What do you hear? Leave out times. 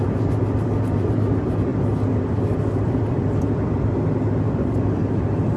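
Steady drone of an airliner cabin, with faint rustling of a paper napkin being rubbed between fingers.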